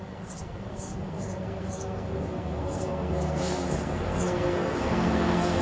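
Sparrow nestling begging from inside a birdhouse while a parent feeds it at the entrance hole: thin, squeaky, high-pitched chirps repeating about twice a second. Under them is a low, steady hum that slowly grows louder.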